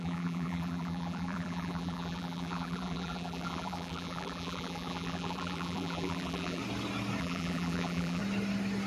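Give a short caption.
A vehicle engine idling: a steady low hum at one unchanging pitch, over faint street noise.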